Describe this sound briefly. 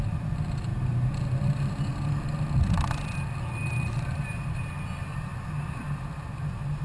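Car cabin noise while driving: a steady low rumble of engine and road.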